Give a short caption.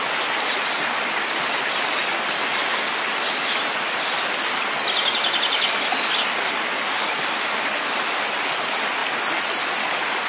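Outdoor nature ambience: a steady soft hiss with small birds chirping and trilling in short spells now and then.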